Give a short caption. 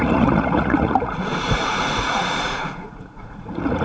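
Scuba diver breathing through a regulator underwater.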